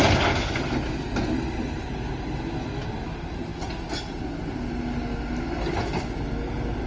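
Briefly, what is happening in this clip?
Sany crawler excavator's diesel engine running steadily under load.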